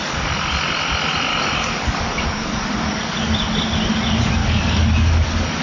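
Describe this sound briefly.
Outdoor field ambience: scattered chirps and short pulsed trills from small wild animals.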